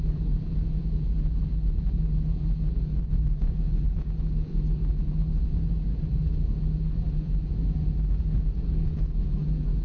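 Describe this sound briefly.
Cabin noise of an Airbus A320-family airliner rolling down the runway after touchdown: a loud, steady low rumble from the wing-mounted engine and the wheels on the runway, with a constant low hum.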